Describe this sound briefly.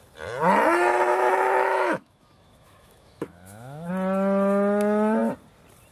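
Aussie Red dairy cows mooing.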